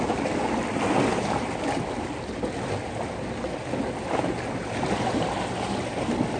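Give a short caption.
Sea waves washing against a rocky breakwater with wind on the microphone. A steady low hum runs under it for the first two-thirds and stops abruptly, with a couple of sharp clicks.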